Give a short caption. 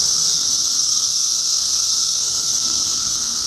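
Dense chorus of periodical cicadas (the 2013 Brood II emergence): a loud, steady, high-pitched shrill hiss with a fainter lower drone beneath it.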